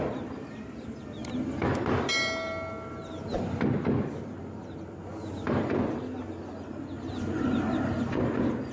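Gunfire in a heavy-calibre firefight: single shots and quick pairs every second or two, each echoing. About two and a half seconds in, a bell-like ding rings for about a second.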